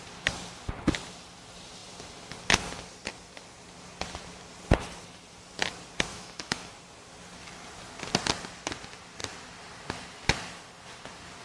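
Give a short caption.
About fifteen sharp, irregularly spaced knocks and clicks.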